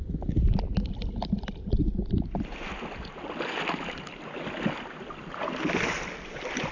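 Muffled underwater rumbling and knocks, then, about two and a half seconds in, the sound of shallow river water rushing and splashing around a metal detector shaft as the camera comes up out of the water.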